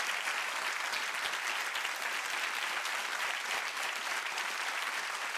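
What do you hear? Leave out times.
A large seated audience applauding steadily: a big, even round of clapping.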